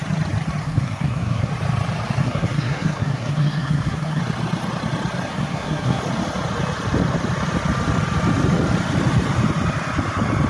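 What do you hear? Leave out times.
Motor scooter engines running steadily as a group rides along, a constant low engine hum with a hiss of road and air noise over it.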